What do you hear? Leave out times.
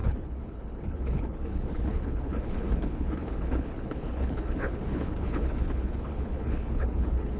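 Suzuki Jimny driving slowly along a rutted, muddy dirt track, heard from inside the cab: a steady low engine and tyre rumble with frequent knocks and rattles as the body and suspension take the bumps.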